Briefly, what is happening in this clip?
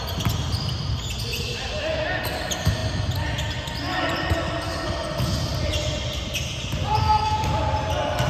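Basketball game on a hardwood court: the ball bouncing on the floor, sneakers squeaking and players' voices calling out, echoing in a large gym.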